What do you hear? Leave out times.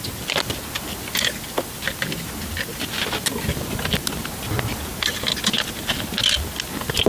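Irregular clicks, clinks and knocks of metal alternator parts being handled and fitted together by hand during reassembly.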